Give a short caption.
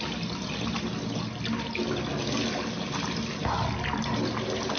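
Water running from a tap into a sink while cupped hands splash water onto a face.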